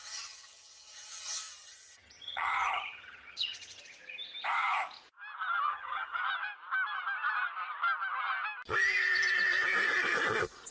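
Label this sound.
animals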